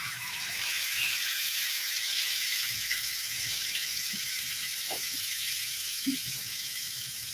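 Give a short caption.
Garlic and onion sizzling in melted butter in a pan.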